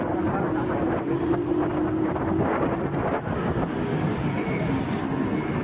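Small motorcycle engines running steadily as a group of bikes is ridden along a road, with the camera bike's own engine drone the loudest part.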